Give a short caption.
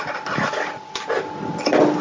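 Pencil scratching across a wooden board as arcs are drawn with a homemade strip compass swung round a nail pivot, the strip rubbing and squeaking on the wood, with a few sharp knocks.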